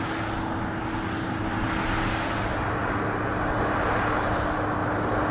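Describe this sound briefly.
Fendt 939 Vario tractor engine running steadily under heavy load while pulling a deep plough through the soil.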